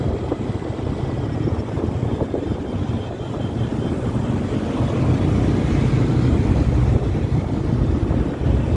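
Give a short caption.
Many motorcycle engines running together, a steady dense noise with no letting up.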